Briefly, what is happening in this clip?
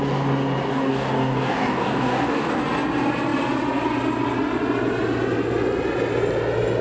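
Twin-engine turboprop airplane passing low overhead: a loud, steady propeller drone whose pitch drops slightly as it goes by.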